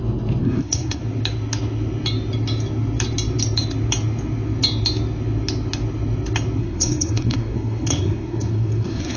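Scattered, irregular sharp ticks and pops from a stainless saucepan of oil heating on a gas burner. Near the end a drop of batter goes into the oil and a soft sizzle begins, the test that the oil is hot enough for frying.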